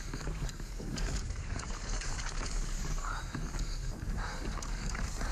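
Mountain bike ridden down a dirt trail: wind rumbling on the camera's microphone, with tyres rolling over dirt and frequent short clicks and rattles from the bike over the bumps.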